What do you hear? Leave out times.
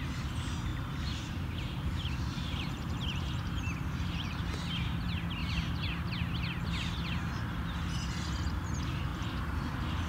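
Early-spring morning bird chorus: many birds calling at once, a dense mix of short high chirps and trills, over a steady low background rumble.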